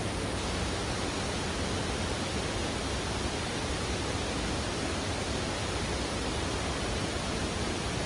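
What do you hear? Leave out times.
Steady, loud rush of fast-flowing river water, an even hiss with no breaks.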